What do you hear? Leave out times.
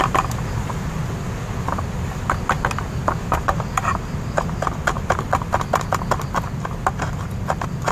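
Folding knife chopping shallots, chilies and tomato on a thin board.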